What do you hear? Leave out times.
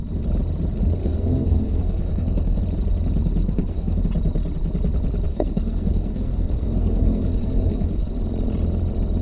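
Small boat's outboard motor running steadily at slow trolling speed, a low drone with a thin steady high whine above it.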